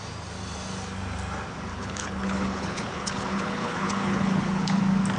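Close-miked eating sounds: fingers mixing rice on a plate, with chewing and small mouth clicks. Under them runs a steady low hum that swells louder about four and a half seconds in.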